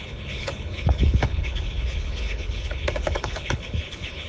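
Light clicks of a laptop's pointer button as the fault-code list is scrolled down: a few single clicks, then a quick run of about eight clicks about three seconds in, over a faint low rumble.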